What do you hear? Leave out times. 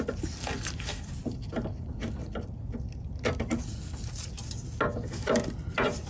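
Hand-work on a small lawnmower engine around the carburetor: scattered clicks, taps and light scraping of metal and plastic parts.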